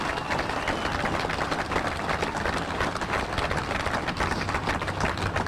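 Crowd applauding steadily: many hands clapping at once.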